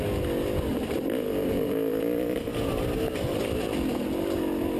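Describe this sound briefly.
Dirt bike engine revving up and down constantly as it is ridden through tight singletrack.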